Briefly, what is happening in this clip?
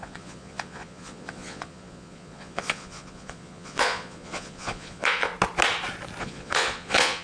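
Plastic retaining clips of an Acer Aspire 5 laptop's base panel clicking and snapping loose as a plastic plectrum-style pry tool is worked along the edge.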